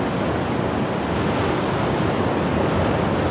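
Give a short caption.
Rough winter surf on the Sea of Japan breaking and washing over a rocky shore.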